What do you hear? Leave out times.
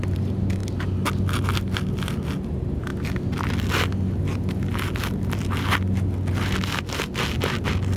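Deer Stags dress loafers stomping on and grinding a pile of dry cereal on pavement.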